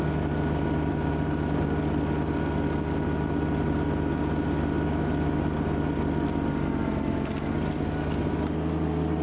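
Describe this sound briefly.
John Deere 2210 compact tractor's three-cylinder diesel running with its front snowblower throwing snow, a steady whine over the engine note.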